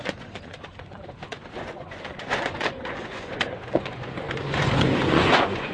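Scattered clicks, taps and knocks from work on corrugated metal roofing sheets, with a louder stretch of clattering about five seconds in.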